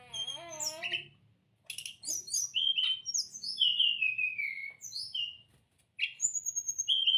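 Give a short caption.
Brown-chested jungle flycatcher singing: bursts of varied high whistles and twittering notes with short pauses between them, and a few lower, wavering warbled phrases.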